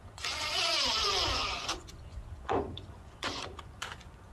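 Cordless drill/driver running briefly at the foot of a gazebo post while driving a fastener, its whirring pitch falling as it slows under load. It is followed by a sharp click a little under three seconds in and a short rattle about a second later. All of it is faint.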